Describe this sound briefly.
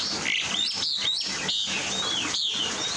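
Several birds chirping and calling at once: a quick run of sharp chirps and short notes that slide downward, with hardly a pause.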